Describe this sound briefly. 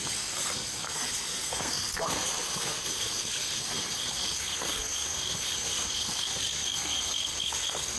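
Forest insects droning steadily at a high pitch.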